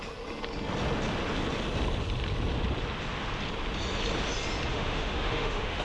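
Gravel bike on Panaracer GravelKing SS 38 mm tyres rolling fast over a dirt and gravel trail: a steady rush of tyre noise and rattle, with a deep rumble of wind buffeting the action-camera microphone. It gets louder about a second in.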